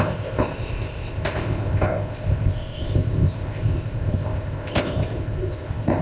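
Irregular sharp knocks, about half a dozen spread over several seconds, over the steady background din of a busy meat market.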